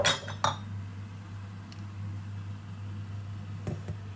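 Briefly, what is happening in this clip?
A glass oil bottle set down on the worktop with a few quick clinks, over a steady low electrical hum from the kitchen.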